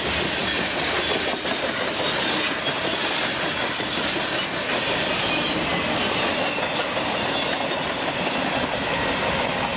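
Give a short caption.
A diesel locomotive horn sounds a chord-like blast.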